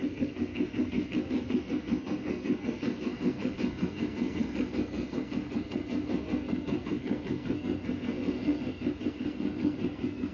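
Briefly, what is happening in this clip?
Passenger train running along the line, heard from inside a moving carriage: steel wheels rolling on the rails with a fast, even clatter over a steady low hum.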